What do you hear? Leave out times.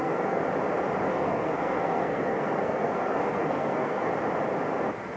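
Steady engine drone from diesel locomotives in the depot yard.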